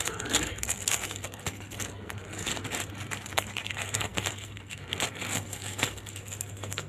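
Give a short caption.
Thin plastic sticker sachet crinkling and tearing as it is opened by hand.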